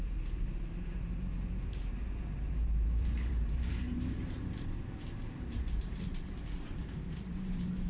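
Alexander Dennis Enviro500 MMC double-decker bus under way, heard from inside the lower deck: a steady low engine rumble with a droning note that shifts in pitch, and loose clicks and rattles from the interior fittings. The rumble swells briefly about two and a half seconds in.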